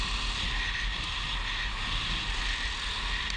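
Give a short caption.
Racing kart's engine running at speed, recorded onboard; its pitch rises and falls several times as the kart brakes and accelerates through the corners, over a steady low rumble.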